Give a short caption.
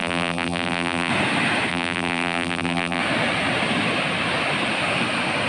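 Fast, muddy floodwater rushing in a swollen river: a steady rushing noise with no breaks.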